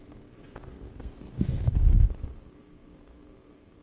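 A cluster of low thumps and knocks, loudest about a second and a half to two and a half seconds in, over a steady electrical mains hum.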